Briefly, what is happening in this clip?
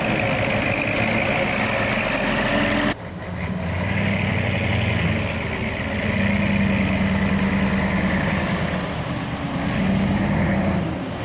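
Heavy dump truck's diesel engine running steadily while the truck tips a load of soil.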